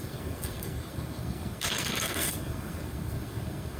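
A brief rattling clatter about two seconds in, lasting about half a second, as small hard paint bottles are handled.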